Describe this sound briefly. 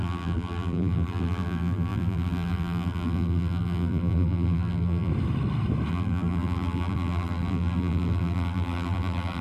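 Claas Talos farm tractor's diesel engine running steadily under load while ploughing a flooded rice paddy.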